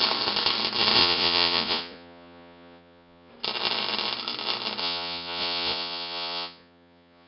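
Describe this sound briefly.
MIG welder arc welding steel.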